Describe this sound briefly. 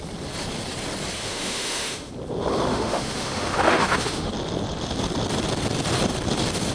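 Wind rushing and buffeting over the camera's microphone during a fast ski descent, mixed with the hiss of skis on the snow.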